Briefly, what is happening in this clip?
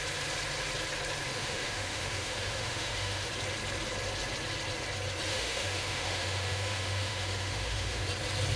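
Meat and masala sizzling as they fry in an aluminium pressure cooker on a gas stove, over a steady low hum.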